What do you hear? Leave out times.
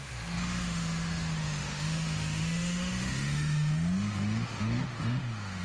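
A modified Suzuki Samurai off-road special's engine revving up and down again and again under load as it crawls up a steep dirt climb.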